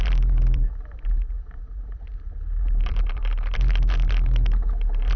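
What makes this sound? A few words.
ATV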